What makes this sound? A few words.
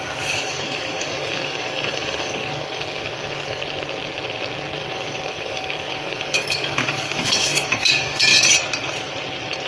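ladle and pot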